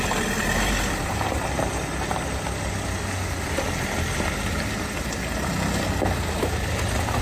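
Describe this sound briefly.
Cars driving slowly past on a gravel road.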